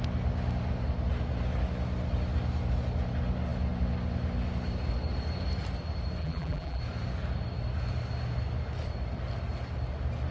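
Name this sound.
freight train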